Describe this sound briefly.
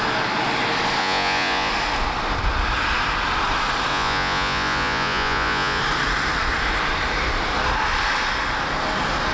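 Bombardier CRJ-900LR jet standing on the apron with its turbines running at idle: a steady rushing noise with a faint whine that drifts slowly in pitch.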